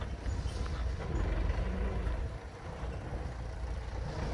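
Belarus 825 tractor's four-cylinder diesel engine running under load, a steady low rumble, as it pulls a loaded cassava trailer through mud.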